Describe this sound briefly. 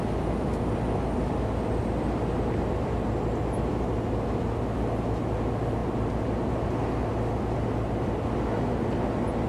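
Inside the cab of a Mercedes-Benz truck cruising on the motorway: a steady drone of the diesel engine with tyre and road noise, holding a low engine hum throughout.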